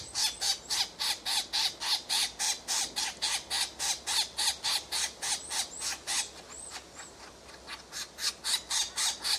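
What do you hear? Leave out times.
European green woodpecker nestlings begging from the nest hole as a parent feeds them.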